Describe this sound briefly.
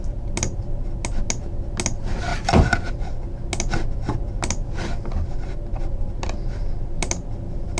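Typing on a computer keyboard: irregular key clicks.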